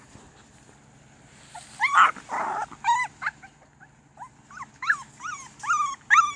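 American Bulldog puppy whining, a run of short high whimpers several a second, starting about two and a half seconds in after a brief harsh sound.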